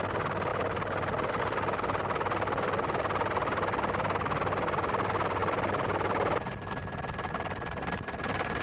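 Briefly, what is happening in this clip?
Steady rushing noise with a low hum, the engine and rotor noise heard aboard the aircraft filming from the air.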